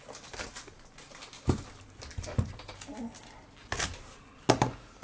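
Plastic shrink wrap being cut and peeled off a cardboard trading-card box by gloved hands, with light crinkling and four sharp clicks and knocks as the box is handled.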